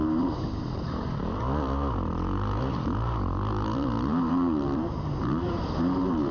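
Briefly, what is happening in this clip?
Kawasaki KX450 motocross bike's single-cylinder four-stroke engine being ridden hard, revving up and dropping back over and over as it accelerates and shuts off through the track.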